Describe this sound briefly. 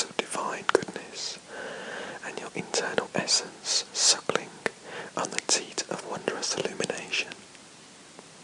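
A man whispering, reading aloud in short phrases with brief pauses and crisp clicks and hisses between words.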